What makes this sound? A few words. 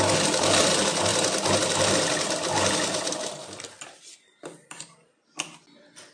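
sewing machine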